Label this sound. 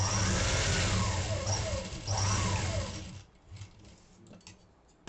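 sewing machine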